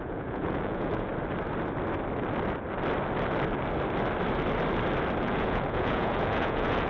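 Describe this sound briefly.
Wind buffeting the microphone of a camera on a moving bicycle.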